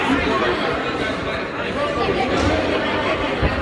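Indistinct chatter of several people in a gymnasium, with no clear voice standing out.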